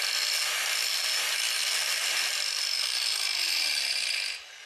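A power tool cutting through the metal housing of a power steering box: a steady, harsh cutting noise with a faint tone sliding down in pitch in its second half, stopping abruptly about four and a half seconds in.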